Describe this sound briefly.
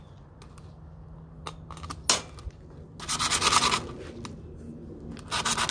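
Sanding sponge rubbed by hand over a rusty, peeling metal plant stand: quick back-and-forth rasping strokes in spells.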